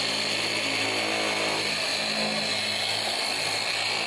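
Hand-held electric orbital polisher with a foam pad running steadily on a car's painted door, a constant motor whir with a hiss over it, buffing the paint.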